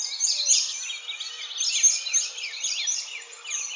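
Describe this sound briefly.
A dense chorus of many small birds chirping, their short high calls overlapping continuously with irregular louder swells.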